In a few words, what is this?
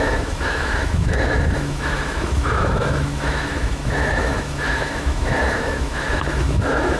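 breathing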